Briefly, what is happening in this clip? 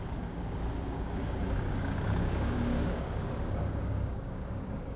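Motor traffic.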